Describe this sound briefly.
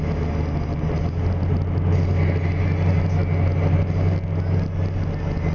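Steady low rumble of a car's engine and tyres on the road, heard from inside the cabin while cruising at a constant speed.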